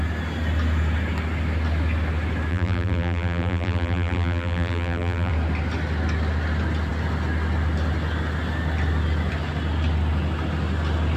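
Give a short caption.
Diesel engine of a large wooden fishing boat running steadily: a deep, constant drone with a slight regular pulse.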